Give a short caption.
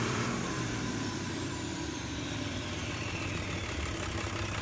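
Doosan Daewoo DE08TIS turbocharged straight-six diesel engine running at raised revs.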